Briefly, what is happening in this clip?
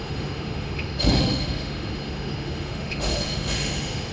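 Slitter rewinder humming steadily, with a handful of short scraping knocks as the slitting knife holders on the shaft are handled.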